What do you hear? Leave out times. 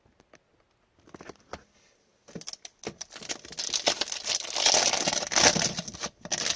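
Foil wrapper of a 2019-20 O-Pee-Chee Platinum hockey card pack being torn open and crinkled in gloved hands.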